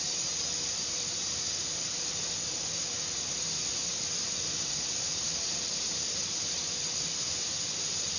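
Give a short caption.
Vacuum brake bleeder running with a loud, steady hiss, drawing old brake fluid out through the rear brake's bleeder nipple.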